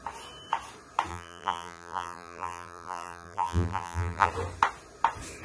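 A wax crayon drawing short, quick strokes on paper taped to a tabletop, each stroke a sharp tick. At first there are about two ticks a second, coming faster after about four seconds, with a dull knock on the table around then.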